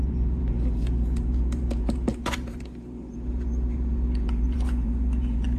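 Light plastic clicks and taps from handling a plastic tub of hand-feeding formula, with two sharper clicks about two seconds in, over a steady low hum.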